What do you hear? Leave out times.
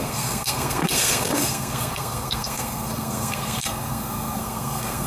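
Light metal clicks and clinks as a new small-engine carburetor is handled and turned over in the hands.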